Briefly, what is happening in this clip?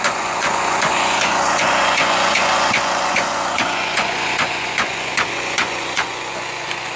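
A machine running steadily.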